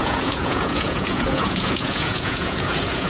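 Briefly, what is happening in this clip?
Water from a hose at light household pressure spraying into a car's engine bay, splashing steadily on the plastic engine cover and the parts around it.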